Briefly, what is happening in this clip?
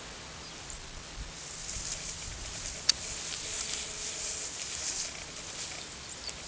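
Dry grass stems rustling and crackling as they are handled.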